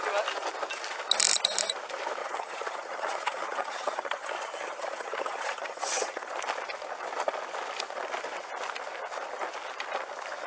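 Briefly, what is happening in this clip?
A wheeled case being dragged across gravel: a continuous rough scraping rattle full of small ticks.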